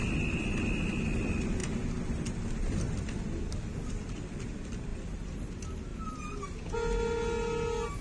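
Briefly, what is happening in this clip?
Road and engine noise heard from inside a moving vehicle driving through snow.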